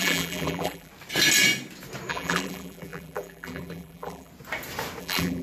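Metal clanking and clinking, loudest about one and a half seconds in and again near the end, as the car is let down off its jack stands onto its new four-link rear suspension.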